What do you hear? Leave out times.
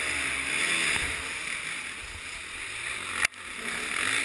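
Off-road dirt bike engine heard from the rider's helmet, revving up and down over and over as the bike is raced around a dirt track.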